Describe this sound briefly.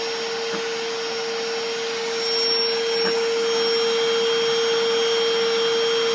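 Bissell SpotBot Pet portable carpet spot cleaner running its automatic cleaning cycle.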